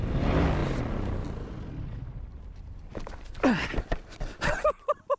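Wind rushing over the microphone as a powered paraglider comes in fast to land, dying away over about two seconds as it slows and touches down. A few knocks follow, then near the end a rapid run of short pulsed sounds, about six a second.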